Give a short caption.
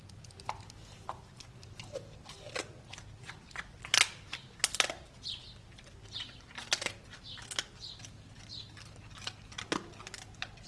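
A Kelpie–German Shepherd cross dog chewing raw meat.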